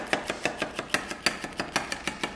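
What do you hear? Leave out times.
Kitchen knife chopping celery stalks on a cutting board.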